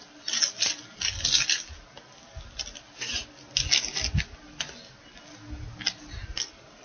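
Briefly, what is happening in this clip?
Long metal spoon stirring halo-halo in a tall plastic cup: irregular scraping and clinking against crushed ice and the cup wall.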